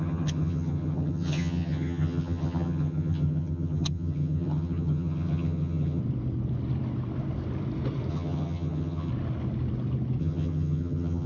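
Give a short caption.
Steady low motor hum of a boat, with water and wind noise on the microphone and a few sharp clicks scattered through it.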